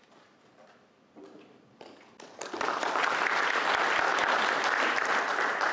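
Audience applauding, starting about two and a half seconds in, quickly building up and holding steady, then beginning to die away near the end.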